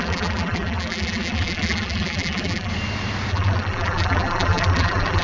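Diesel engines of a Siemens Desiro diesel multiple unit idling at a standstill, a steady low hum that grows stronger about three and a half seconds in.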